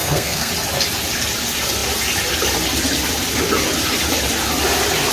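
Tap water running steadily into a bathtub full of bubble-bath foam, an even hiss.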